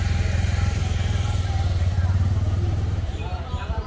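A motor vehicle engine running steadily close by, a low, rapid pulsing hum that eases a little after about three seconds.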